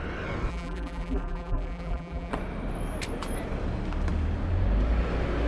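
Longboard wheels rolling over street asphalt amid passing city traffic, with a car and a bus close alongside. A low engine rumble builds about four seconds in, and a few brief high squeals come around two to three seconds in.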